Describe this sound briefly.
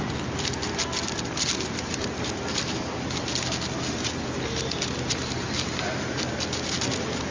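AoShi WRM 6x6 speed cube being turned fast during a solve: a continuous run of quick, irregular plastic clicks and clacks as its layers snap round.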